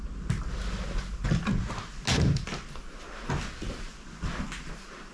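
Footsteps on an old wooden floor, about one knock a second, with a louder thud a little before two and a half seconds in.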